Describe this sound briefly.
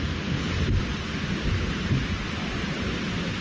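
Steady low rumble and hiss of wind on the microphone.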